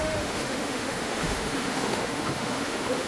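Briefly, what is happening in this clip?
Shallow river rushing and gurgling over rocks and boulders, a steady wash of running water.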